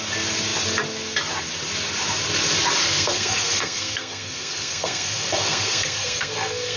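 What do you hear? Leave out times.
Sliced marinated beef sizzling in a hot nonstick wok, stirred and turned with a wooden spatula, with scattered light knocks of the spatula against the pan.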